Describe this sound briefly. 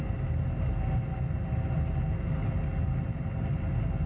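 Pesa Dart (ED161) electric multiple unit running at steady speed, heard from inside a passenger car. There is a loud, even rumble of wheels on track, and over it the steady whine of the traction inverters and motors in several held tones.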